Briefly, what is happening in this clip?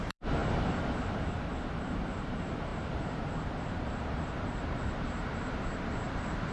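Steady rumble of wind and city traffic recorded while cycling through the streets, broken by three brief dropouts.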